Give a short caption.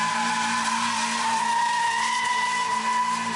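Tires squealing continuously as a 1980 VW Rabbit pickup with a Mazda Miata engine and rear-drive drivetrain spins donuts under power. The squeal wavers in pitch over the steady note of the high-revving engine, and both dip briefly a few times as the revs fall and pick up again.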